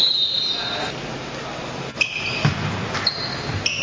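Basketball being dribbled on a hardwood court, about four bounces in the second half, with short sneaker squeaks over a steady murmur of crowd chatter.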